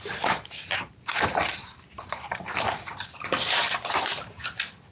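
Pages of a large paperback picture book being handled and turned: a scatter of soft paper rustles and flaps, busiest about three to four seconds in.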